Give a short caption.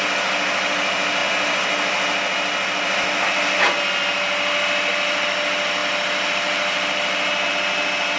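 Aerial ladder truck's hydraulic system running with a steady whine and a pulsing low hum as the firefighter works the outrigger and aerial controls.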